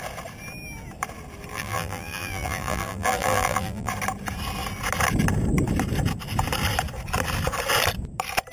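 Close rustling, scraping and clicking as a climber's clothing, gear and a fabric bag rub against tree branches while he handles the cat, louder and rumbling from about halfway through. A few faint short cries are heard in the first half.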